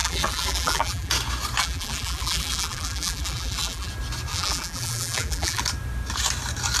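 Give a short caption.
Sheet paper being folded and creased by hand: rustling and crinkling, with fingers pressing and scraping along the folds in a string of short scratchy sounds.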